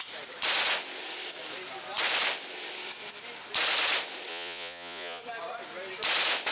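M4 carbine firing short bursts of automatic fire in an indoor range, about one burst every one and a half seconds, with the last two bursts almost back to back near the end.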